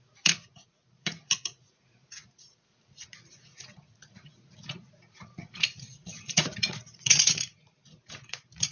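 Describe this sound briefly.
Tools and small parts being handled on a soldering bench: irregular clinks, taps and short rattles as things are picked up and set down.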